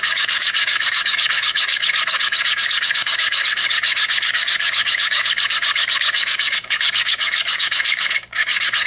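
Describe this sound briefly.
3D-printed plastic spiral push drill being pumped by hand, its bit rasping as it bores into a block of wood. A few separate strokes come first.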